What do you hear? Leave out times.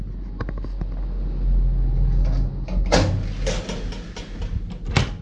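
A door latch and handle being worked as the door to the balcony is unlocked and opened: a run of light clicks and knocks.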